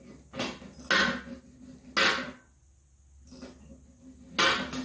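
A handful of sharp metallic clanks and knocks of a hand tool against a stainless steel brew kettle as its weldless fitting is worked loose, spaced irregularly with the loudest about a second and a half, two, and four and a half seconds in.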